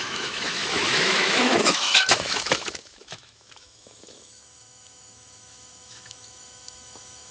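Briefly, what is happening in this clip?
RC rock crawler's tyres churning and breaking through creek ice, its electric motor whining.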